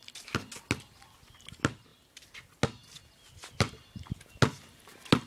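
A basketball dribbled on concrete pavement: sharp, separate bounces at an uneven pace of about one or two a second.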